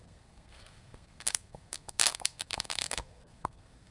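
Close-miked handling of small props: a flurry of sharp crackling clicks and scrapes starting about one and a half seconds in, then a few single clicks near the end.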